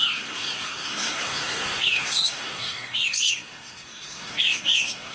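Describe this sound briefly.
A bird chirping.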